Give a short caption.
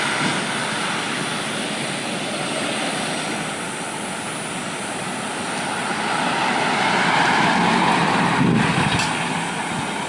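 A van towing a 1957 Wanderer aluminium travel trailer passes by on the road.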